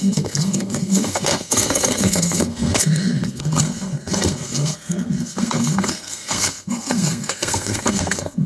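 Cockatiel's claws ticking and scratching on the floor of a paper bag as it walks about, the paper crackling as it moves. The ticks come in quick irregular runs, the sharpest about three seconds in.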